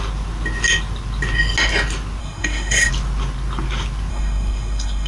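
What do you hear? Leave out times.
Metal fork scraping and clinking against a china plate while scooping mashed potato.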